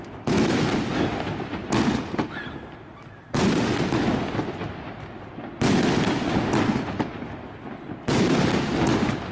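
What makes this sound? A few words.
fireworks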